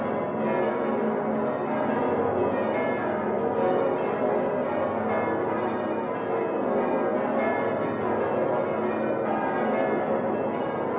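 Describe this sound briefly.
Full peal (volgelui) of the Domtoren's large bronze church bells, all swinging together and striking continuously in overlapping, irregular strokes. The ringing is loud and close, heard from inside the bell chamber.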